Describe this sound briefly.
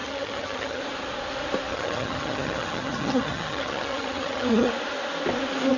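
Honeybees buzzing around open hives, a steady hum with a few brief louder buzzes now and then.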